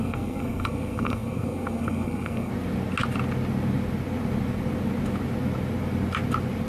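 ASUS ROG Claymore mechanical keyboard: single keys pressed now and then, not continuous typing. A few light clicks, with two sharper ones about three and six seconds in. The presses switch the keyboard's backlight effect.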